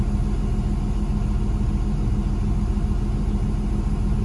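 Diesel engine of a Freightliner XC motorhome chassis idling steadily, heard from inside the cab.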